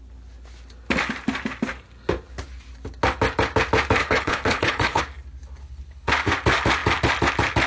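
Rapid runs of sharp, hard clicks, about ten a second, in four bursts lasting one to two seconds each. The loudest crack comes near the end. A faint low hum runs underneath.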